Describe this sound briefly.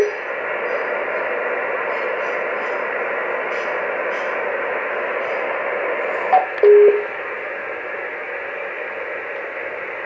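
Codan NGT SRx HF transceivers hissing with the steady receiver noise of an open SSB channel.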